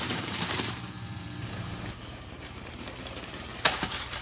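Motorized Lego train running on plastic track: a clatter of plastic wheels and carriages dies away in the first second, leaving a light motor whir. A sharp click near the end.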